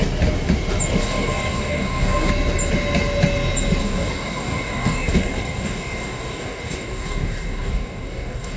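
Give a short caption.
LNER Azuma (Hitachi Class 800-series) train running past close by: low rumble of wheels on rail with clickety-clack over the joints.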